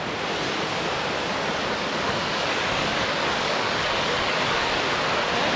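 Steady rushing of a mountain creek near a waterfall, an even wash of water noise that grows a little louder toward the end.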